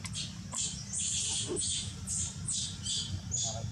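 Infant macaque giving a run of short, high-pitched squeaks, about two or three a second, over a steady low background rumble.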